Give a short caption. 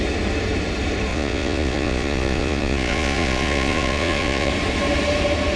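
Hastings diesel-electric multiple unit 1001's English Electric diesel engine idling at the platform, a loud, steady drone.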